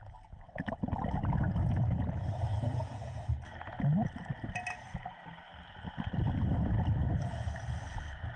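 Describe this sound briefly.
Scuba diver breathing through a regulator underwater.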